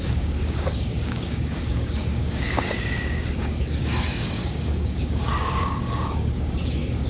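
Backyard ambience: a steady low hum with a few short bird calls in the middle, and a man breathing hard between push-up sets.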